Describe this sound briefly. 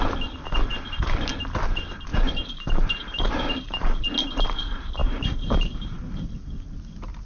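Footsteps crunching along a gravel and dirt mountain trail, with a small bear bell jingling at every step.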